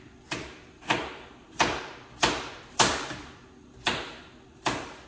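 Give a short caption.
Knife chopping sweet potato on a cutting board.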